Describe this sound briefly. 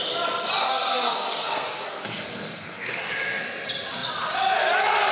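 Basketball bouncing on a wooden gym floor during play, with players shouting to each other and the sound ringing around a large sports hall.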